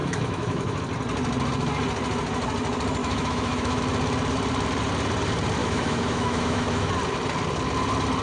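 Small engine running steadily with a constant low drone and some rattle, heard from on board a moving tricycle.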